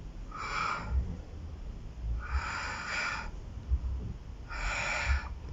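A woman breathing slowly and deeply while she holds a deep splits stretch, three faint breaths about two seconds apart.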